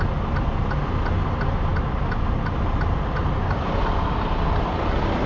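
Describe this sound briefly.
Freightliner semi tractor's diesel engine idling steadily.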